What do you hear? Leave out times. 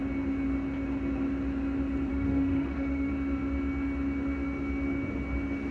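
Alstom electric multiple unit's traction motor cooling fans running at speed: a steady hum that creeps slightly higher in pitch, with a fainter high whine above it, over the low rumble of the wheels on the track.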